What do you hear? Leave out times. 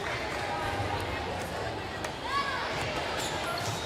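Busy gymnasium ambience: echoing chatter from players and spectators, with balls thudding on the hardwood floor now and then and short high sneaker squeaks on the court.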